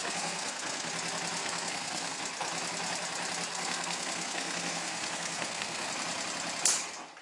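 Honda Eco 100 motorcycle's small single-cylinder four-stroke engine idling steadily. Near the end a sharp click, then the engine sound dies away within about a second.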